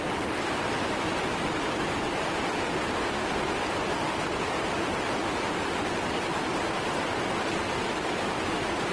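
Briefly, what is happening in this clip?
Heavy tropical rain pouring steadily onto dense rainforest foliage and banana leaves, a constant even hiss.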